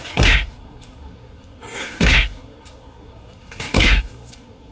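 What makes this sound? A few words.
RC plane crash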